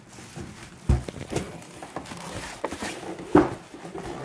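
Cardboard shipping box and packing being handled as a plastic air fryer is lifted out: rustling with a few sharp knocks, the loudest about three and a half seconds in.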